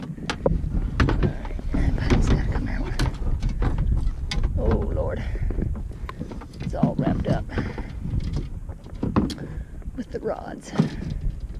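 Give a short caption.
Fishing rods and gear being set into a plastic kayak: repeated knocks and clatter against the hull and rod holders, over a low rumble.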